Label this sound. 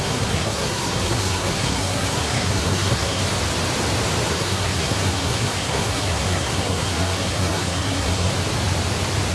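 stream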